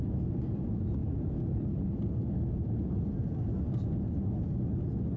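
Steady deep cabin noise inside an Airbus A340-300 climbing after takeoff: the drone of its four CFM56 turbofan engines and rushing airflow, even and unbroken.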